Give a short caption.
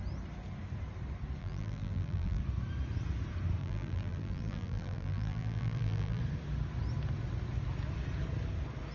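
A low, uneven rumble.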